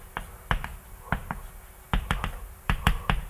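Chalk tapping and knocking against a blackboard during writing: a string of sharp, irregular clicks, a few a second, busier and louder in the second half.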